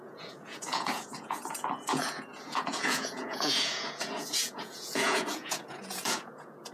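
Handling noise as a camera is moved around: irregular clicks, knocks and rustling, with one sharp knock about six seconds in.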